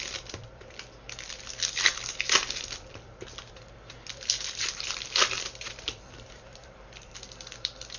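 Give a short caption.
Foil trading-card pack wrappers being torn open and crinkled by hand, in irregular rustling bursts.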